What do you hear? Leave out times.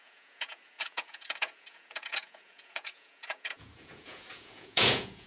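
A small screwdriver prying push-in plastic trim clips out of a van's lining board: a run of small clicks, taps and scrapes.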